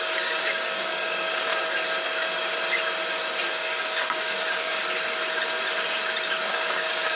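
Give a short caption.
Felt-tip marker rubbing and scratching faintly on paper through a plastic stencil, over a steady faint hum.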